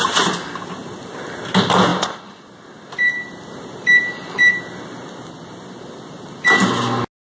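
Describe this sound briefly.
Over-the-range microwave being loaded and started: a knock.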